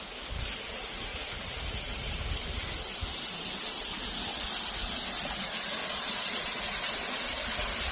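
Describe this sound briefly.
Stream water rushing and splashing over rocks in a small cascade, growing steadily louder as it comes nearer.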